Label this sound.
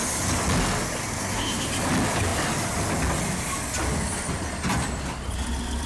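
heavy machinery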